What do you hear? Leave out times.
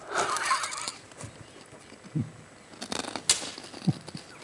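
Men laughing quietly.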